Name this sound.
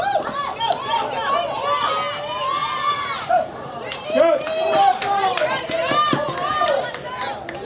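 cheering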